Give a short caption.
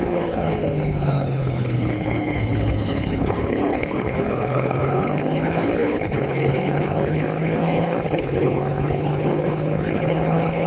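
Two-seat Daytona Prototype race car at speed, heard from inside the cockpit. The engine's pitch climbs through each gear and drops back at each upshift.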